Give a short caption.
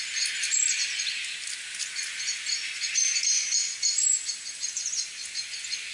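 Small songbirds chirping faintly: rapid high-pitched chips and trills, with a few short thin whistled notes now and then.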